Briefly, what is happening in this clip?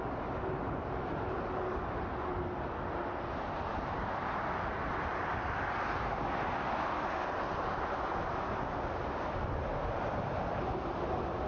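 Steady motorway traffic: tyre noise and engines of lorries and cars passing at speed, swelling and easing as vehicles go by.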